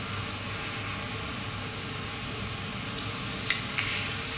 Ostrau Stasi Alternate Command Center
Stasi, bunker, abandoned, DDR, orchard, ruin, Background Listening Post